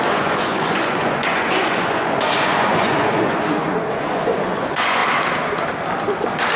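Ice hockey play in an indoor rink: two sharp cracks of puck and stick impacts, about two and a half seconds apart, ringing through the arena, with lighter stick clicks over a murmur of distant voices.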